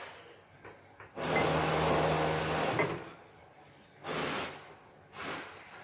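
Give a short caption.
Dry rice being scooped out of a container with a plastic scoop: scattered clicks, knocks and rustles of the scoop, grains and container.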